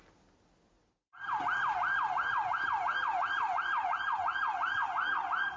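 Emergency vehicle siren in a fast yelp, its pitch sweeping up and down about three times a second; it starts about one and a half seconds in, after a short near-silent gap.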